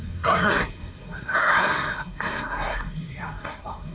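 A person's breathy, hushed voice in three short bursts close to the microphone.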